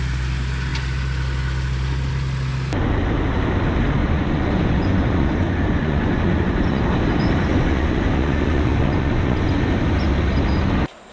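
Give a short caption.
4x4 vehicle engine running under load on an off-road trail, its pitch shifting up and down as the throttle changes.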